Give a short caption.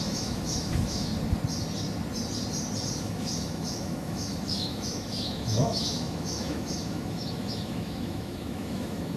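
Insect chirping outdoors.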